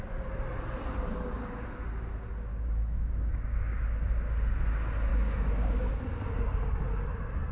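Steady outdoor street noise: road traffic with a low rumble underneath and a faint wavering engine tone, with no distinct single event.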